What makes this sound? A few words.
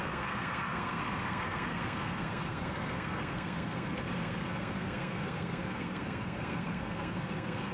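car interior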